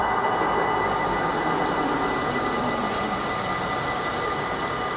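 Level crossing warning bell ringing steadily, over the rushing noise of a passing train that eases off after the first couple of seconds.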